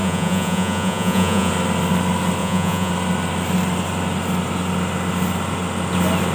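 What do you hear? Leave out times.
Tracked mini rice combine harvester's engine running steadily with a strong low hum while it unloads grain through its raised auger into a trolley.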